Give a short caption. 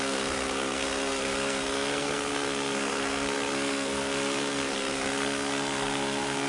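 Saito FA-40 single-cylinder four-stroke glow engine running on a test stand with a propeller.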